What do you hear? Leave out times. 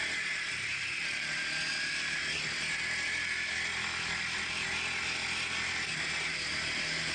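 Quad bike (ATV) engine running under way, heard close up from a camera mounted on the bike.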